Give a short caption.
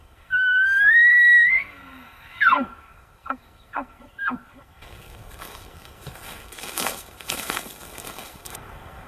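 Bull elk bugling.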